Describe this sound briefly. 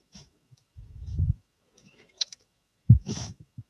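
Mostly silence, broken by a few faint clicks and soft knocks.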